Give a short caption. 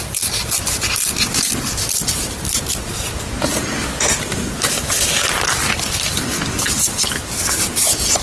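Scissors cutting paper: many short, faint snips at an irregular pace.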